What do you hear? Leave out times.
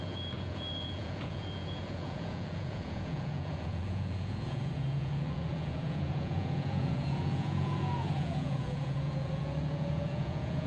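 Mercedes-Benz O405G articulated bus heard from inside, its ZF automatic gearbox giving an unusually loud, draggy howl.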